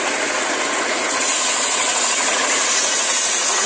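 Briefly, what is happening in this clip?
A 24 hp diesel engine running steadily, driving a circular saw that rips palm logs into planks.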